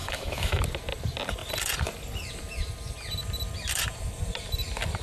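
Outdoor field ambience: a steady low rumble, with a handful of short, sharp rustling clicks at irregular intervals, the loudest near the start, in the middle and near the end. Faint, high, short falling chirps come in about halfway through.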